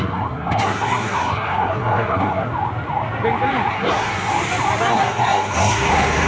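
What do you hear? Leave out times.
Fire truck siren sounding a fast, repeated up-and-down wail, with people's voices around it.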